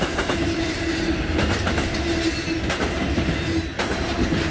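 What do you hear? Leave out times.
Freight cars of an intermodal train rolling past close by at speed. The wheels clack over the rail joints with a steady whining tone under the rumble of the train.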